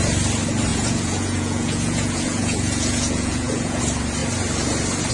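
Boat engine running steadily, a constant low hum with no change in pitch.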